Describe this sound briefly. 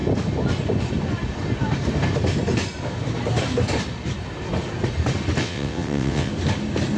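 Udyan Express passenger coach running along the track, heard from on board: a steady loud rumble of wheels on rails with irregular clickety-clack from the rail joints.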